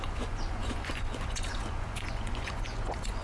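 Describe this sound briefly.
A person chewing and crunching caramel-coated popcorn: irregular crisp crunches between quieter chewing.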